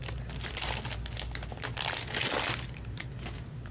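Trading-card pack wrapper being torn open and crinkled by hand, in a run of short, irregular rustles.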